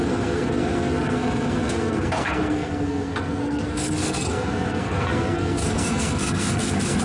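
Airbrush spraying cocoa butter: short hissing spurts start about four seconds in and come in quick succession near the end, over a steady machine hum.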